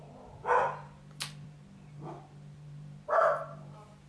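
Pet dogs barking in the house as an alert: the dogs serve as the doorbell. There are two loud barks, about a second in and near the end, with a fainter one between.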